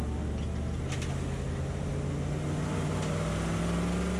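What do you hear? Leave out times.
Rover SD1 race car's engine heard from inside the cabin at speed.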